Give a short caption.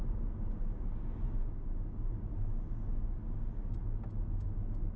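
A car driving on a city road, with a steady low rumble of tyres and engine.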